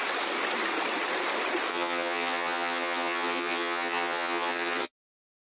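Shallow creek running over a rocky bed, a steady rippling that cuts off suddenly about four and a half seconds in.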